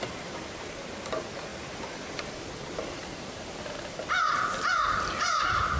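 A crow cawing, a run of about four or five caws at roughly two a second starting about two-thirds of the way in, after a few faint clicks.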